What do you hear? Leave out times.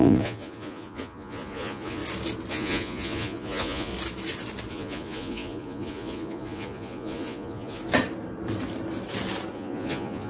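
Plastic cling film crinkling faintly and irregularly as it is wrapped and folded around a nut-and-honey bar.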